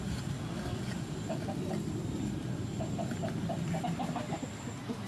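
A chicken clucking in quick runs of short notes, a few about a second in and a longer run from about two and a half to four seconds in, over a low steady background.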